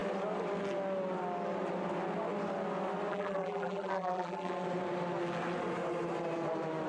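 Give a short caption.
Several Mini racing cars' engines running hard together, their overlapping engine notes several times falling in pitch as cars go by.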